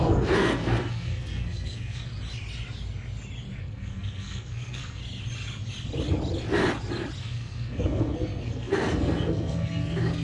Jungle Alien Planet Fantasy Creatures Beast Drone Atmo Surround